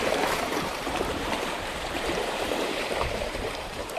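Small sea waves washing over and draining off the rocks at the water's edge, a steady rush of surf and foam.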